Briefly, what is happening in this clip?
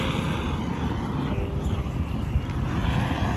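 Steady rushing noise of road traffic passing near the campsite, mixed with a low wind rumble.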